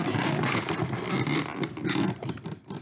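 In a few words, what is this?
cardboard box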